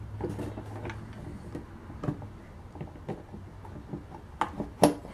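Hard plastic clicks and taps as a toy outboard motor is handled and clipped onto the stern of a plastic toy raft, with a sharper snap near the end.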